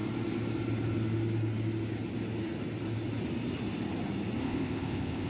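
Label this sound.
freight train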